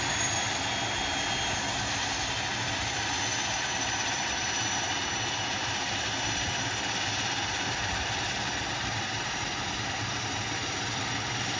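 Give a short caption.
ATR 72's twin Pratt & Whitney Canada PW100-series turboprops running at low taxi power: a steady propeller drone with a high turbine whine.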